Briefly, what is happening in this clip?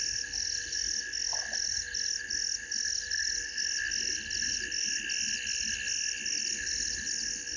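Night chorus of calling insects and frogs: an evenly pulsing high trill over a steady, lower, continuous drone, with a few brief faint chirps now and then.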